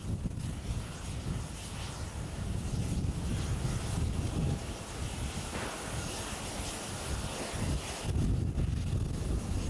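Jet engines of a Boeing 777-200ER airliner running at low power as it taxis, a steady hiss over a low rumble, with wind buffeting the microphone.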